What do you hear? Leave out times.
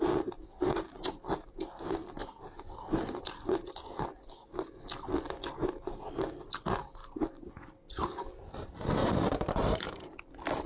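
Close-up biting and chewing of a frosty block of ice: irregular crunches bite after bite.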